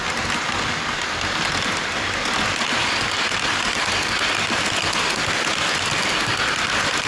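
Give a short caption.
HO-scale model train running on KATO Unitrack: a steady rattling clatter of small metal wheels on the rails, thick with fine rapid clicks.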